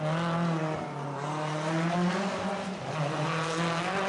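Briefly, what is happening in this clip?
Race-prepared hillclimb cars under hard acceleration, engines revving up and dropping back through gear changes as successive cars pass in cut-together shots.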